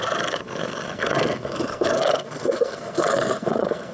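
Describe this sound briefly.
Domestic cat purring.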